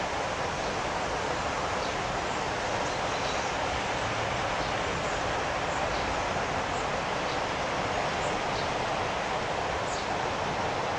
Favourite resting place of Latvian poet Janis Rainis to which he devoted a poem "Broken pine trees"